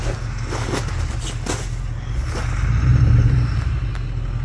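Lifted pickup truck's engine running as it crawls up a snowy trail, swelling louder about three seconds in as it takes more throttle, with a few light crunches in the first two seconds.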